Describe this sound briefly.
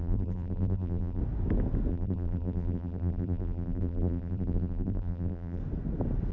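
A car being driven on a city road, heard from inside: a steady low rumble of tyres on the road and the engine, with no sudden events.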